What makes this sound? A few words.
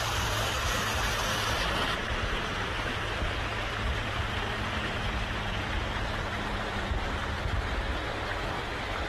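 stream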